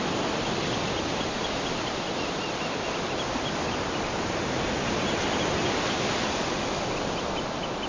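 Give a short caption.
Wind gusting through a field of young wheat: a rushing noise that swells and eases.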